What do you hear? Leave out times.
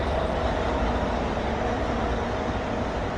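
Steady city street traffic noise, with a bus engine running close by.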